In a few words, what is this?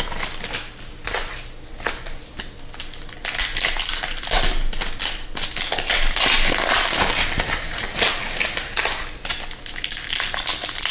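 card pack wrapper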